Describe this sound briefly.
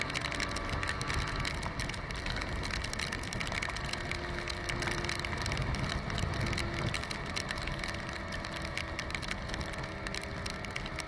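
Small Yamaha motorcycle riding at highway speed: a steady engine hum under loud wind rushing and crackling on the microphone.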